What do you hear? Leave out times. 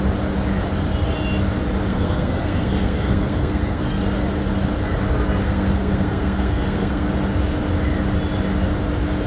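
Steady street traffic noise with a low, even engine hum underneath.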